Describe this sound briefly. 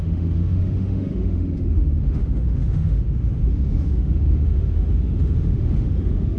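Car driving at speed: steady low engine and road rumble.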